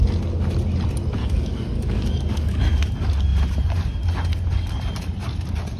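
Hoofbeats of a bay horse ridden over the sand footing of a dressage arena: a steady, even rhythm of dull footfalls.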